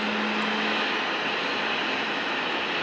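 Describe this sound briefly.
Jet airliner engines running: a steady, even engine noise with a few faint held tones in it.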